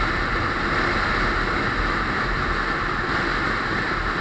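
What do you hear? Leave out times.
Steady road and wind noise from a moving vehicle, slowly getting louder.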